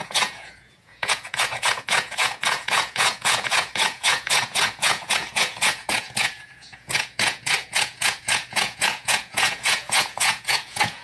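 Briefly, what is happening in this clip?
Raw kalabasa squash being grated on a flat hand grater.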